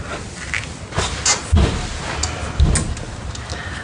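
A few dull household thumps and light knocks: a strong thump a little before halfway, a smaller one near the end, and faint clicks between them.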